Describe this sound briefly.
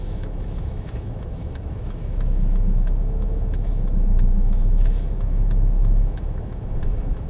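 Inside a manual-gearbox Mercedes hatchback, the engine runs with its revs rising and falling as the learner works the clutch and accelerator on a downhill slope, trying to move off for a reverse park. A steady, evenly spaced ticking, typical of the indicator relay, runs over the engine sound.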